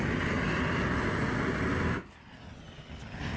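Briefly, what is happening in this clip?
Propane weed-burner torch, fed by hose from a propane tank, blasting its flame to scorch a wooden axe handle.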